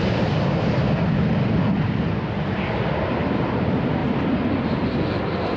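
Jet engine noise from a formation of USAF Thunderbirds F-16 fighters passing overhead: a loud, steady rush that is strongest about a half to one and a half seconds in and eases a little towards the end.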